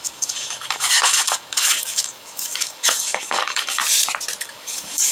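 Aged paper pages of a handmade junk journal being turned by hand: a string of short, soft paper rustles and flips.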